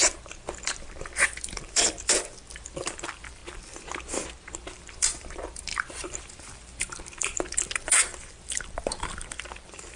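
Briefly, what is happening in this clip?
Close-miked wet chewing and lip smacking on gelatinous, collagen-rich braised ox foot in spicy sauce, full of small sticky clicks.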